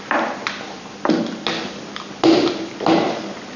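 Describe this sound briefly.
Dough roller knocking against a stoneware baking stone while thin dough is rolled out.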